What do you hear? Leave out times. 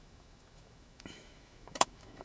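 Drinking from a thin plastic water bottle: scattered sharp clicks and crackles of the plastic as it is gripped and tipped, mixed with swallowing.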